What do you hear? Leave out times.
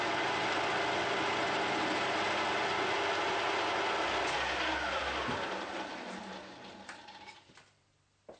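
Metal lathe running, turning an offset cam in a four-jaw chuck with the tool cutting.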